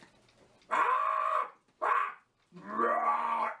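A puppeteer's voice making animal-like hippo calls for a hippo puppet: three calls, a long one, a short one, then a longer one that starts with a rising pitch.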